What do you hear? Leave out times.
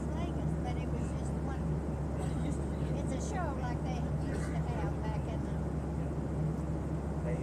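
Steady low drone of an airliner cabin in flight, with faint, indistinct voices of people talking.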